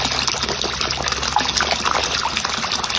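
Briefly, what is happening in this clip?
Water trickling and pouring steadily into a koi pond.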